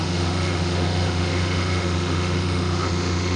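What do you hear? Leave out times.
Single-cylinder motorcycle engines of a Bajaj Pulsar RS200 and a Yamaha MT-15 held at steady revs during a burnout, with the rear tyres spinning against the ground.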